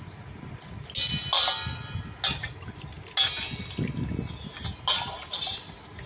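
Water splashing and sloshing in a stainless-steel bowl as bitter gourds are rubbed and swished by hand to wash them, in several separate splashes from about half a second in.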